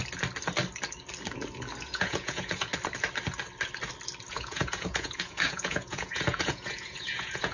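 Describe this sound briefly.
Tarot deck shuffled by hand: a quick, uneven run of light card clicks and flicks.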